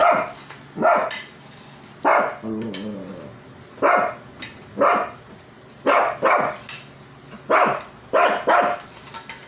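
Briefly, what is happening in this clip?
Shih Tzu barking at a vacuum cleaner: short barks in irregular runs, often two or three close together.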